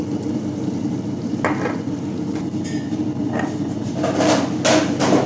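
Wooden spatula stirring chunks of meat and spices in a stainless steel pot, with a sharp knock about one and a half seconds in and a run of scrapes against the pot near the end, over a steady low hum.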